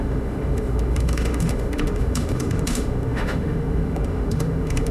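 Computer keyboard keys being typed in short irregular runs of clicks, over a faint steady hum.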